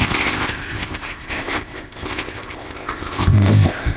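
Plastic air-cushion packing film and paper wrapping crinkling and rustling as they are handled and pulled apart, with a short low hum near the end.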